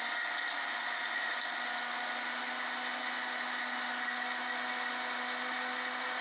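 Panasonic juicer-blender's motor running at a steady speed with a loud, even whine, grinding green chillies, garlic and ginger with a little water into a paste.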